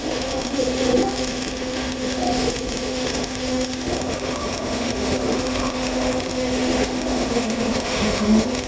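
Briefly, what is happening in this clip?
Stick-welding arc from a 7018 electrode crackling and sizzling steadily while laying an overhead hot pass, over a steady low hum.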